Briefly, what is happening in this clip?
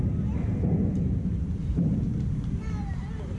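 Wind buffeting the camera's microphone outdoors.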